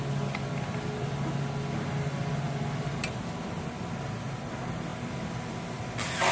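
A steady low machine hum, with a couple of faint clicks and a short rustle near the end.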